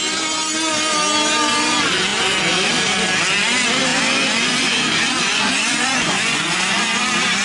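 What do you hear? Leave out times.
Several 1/5-scale gas RC trucks' small two-stroke engines running together, their pitches rising and falling and overlapping as they rev up and down.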